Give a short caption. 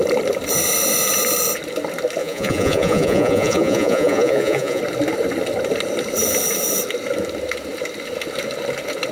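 A scuba diver breathing through a regulator, heard underwater.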